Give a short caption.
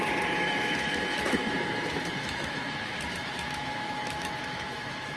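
Model train running past: a small model diesel locomotive and its passenger coaches rolling along the track, a steady whir with faint light clicking from the wheels, growing quieter as the train moves away.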